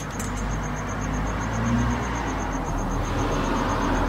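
A cricket chirping steadily, a high pulsed note repeating about six times a second, over a low background hum. A soft breathy rush of a cigar smoker exhaling swells in about three seconds in.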